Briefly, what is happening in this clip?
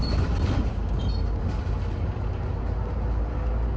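Scania N230UD double-decker bus under way, heard from inside the upper deck.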